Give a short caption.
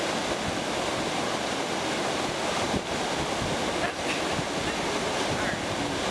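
Steady rush of water from a waterfall on a mountain stream.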